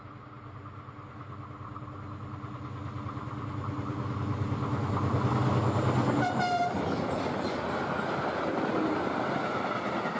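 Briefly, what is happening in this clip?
DB Class 265 diesel-electric freight locomotive approaching, its engine note growing steadily louder.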